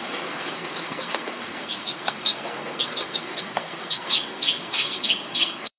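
Small birds chirping faintly over a steady low hiss: scattered short, high chirps, then a run of five louder, quick down-slurred notes about three and a half seconds in. The sound cuts out for about half a second near the end.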